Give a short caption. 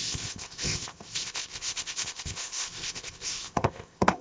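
Bristle brush scrubbing a wet, soapy rubber tire sidewall in rapid back-and-forth strokes.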